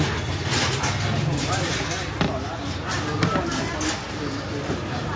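Busy street-market background with voices talking over a steady low hum, with a few short sharp clicks and knocks, the clearest about half a second in and near the middle.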